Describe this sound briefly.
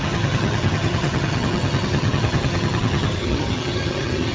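Richpeace automatic perforation and sewing machine running at speed, its needle head punching in a rapid, even rhythm.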